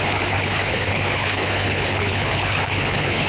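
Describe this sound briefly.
Steady rain falling, with faint scattered drop ticks and a low steady hum underneath.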